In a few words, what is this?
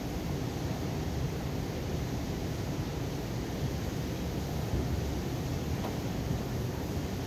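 workshop hum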